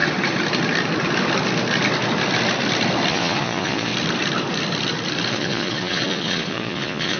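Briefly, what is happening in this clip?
Steady rushing noise of road traffic on a snow-wet road.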